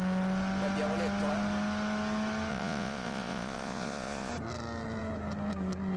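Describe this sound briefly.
Turbocharged flat-four engine of a 1999 Subaru Impreza GC8, stroked to 2.2 litres and fitted with equal-length stainless headers and a 76 mm exhaust, heard from inside the cabin while driven hard. The engine note climbs steadily under acceleration and drops sharply at each gear change, several times over.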